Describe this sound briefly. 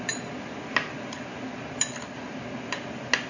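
Metal spoon clinking against a small glass bowl while sliced red onion is stirred in vinegar.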